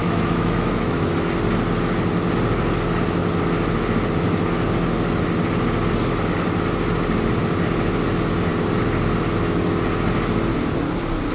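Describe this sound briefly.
Boat engine running steadily, heard from aboard the moving boat.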